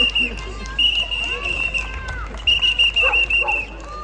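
A high, steady whistle tone sounds three times, each lasting about half a second to a second and wavering at its end, over chatter from a crowd of children.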